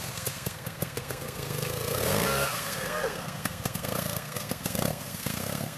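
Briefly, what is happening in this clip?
Trials motorcycle engine running at low revs, with throttle blips that rise and fall in pitch as the bike picks its way over rocks.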